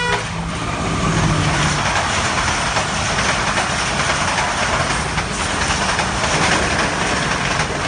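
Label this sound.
train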